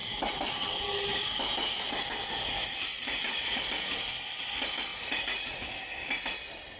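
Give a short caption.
JR East E721-series electric train passing without stopping, its wheels clacking over rail joints in quick pairs of beats over a steady running rumble and hiss.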